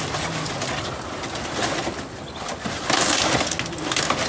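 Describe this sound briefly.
Dry palmyra palm fronds rustling, crackling and snapping as they are pulled and cut by hand with a small knife.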